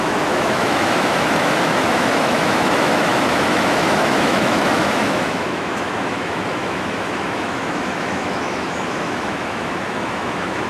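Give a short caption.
Steady rushing of a swollen river in flood.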